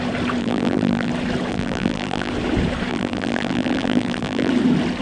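Water rushing and splashing along the hull of a fishing kayak under way, with a steady low hum underneath.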